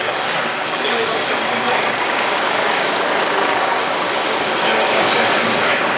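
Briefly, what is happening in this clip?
Steady outdoor ambience picked up along a road marathon course: a wash of noise with faint voices of roadside spectators.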